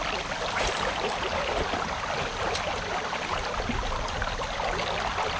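Steady rush of moving river water, babbling and splashing with a fine crackle, over a low rumble.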